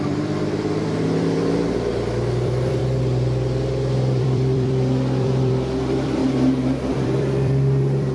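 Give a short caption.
A railtour train hauled by LMS Black 5 steam locomotive 44871 and Class 47 diesel 47848 passing at speed. A steady, loud engine note comes first.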